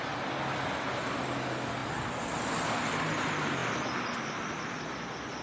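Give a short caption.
Road traffic: a motor vehicle passing by.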